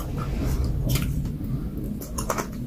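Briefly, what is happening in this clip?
A person chewing and smacking close to the microphone while eating starch with egusi soup and meat by hand, with irregular wet clicks from the mouth.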